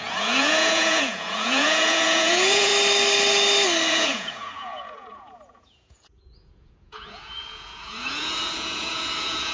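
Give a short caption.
EGO Power+ LB7650E 56-volt brushless cordless leaf blower. Its fan whine rises and falls in several short trigger bursts.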